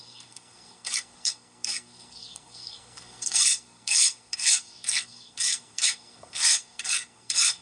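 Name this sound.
hand file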